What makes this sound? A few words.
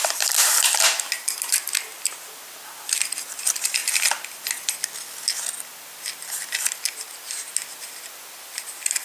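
plastic packaging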